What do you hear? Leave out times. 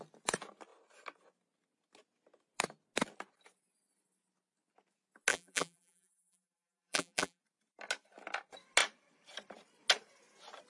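Pneumatic nail gun firing nails into wooden boards: sharp snapping shots, often several in quick succession, separated by short pauses.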